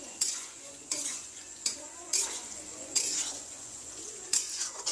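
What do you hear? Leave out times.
Metal spoon stirring boiled chickpeas through a frying masala gravy in a kadai, with repeated clinks and scrapes against the pan over a steady sizzle.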